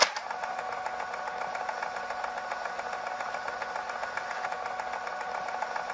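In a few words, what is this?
drone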